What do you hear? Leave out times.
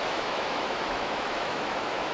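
Steady rushing of surf and shallow wash running over sand, an even, unbroken noise throughout.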